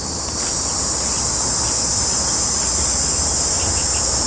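Insects chirring in a steady, continuous high-pitched drone, over a low steady rumble.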